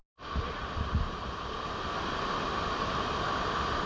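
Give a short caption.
Whitewater rapids rushing loudly around a kayak as it runs them.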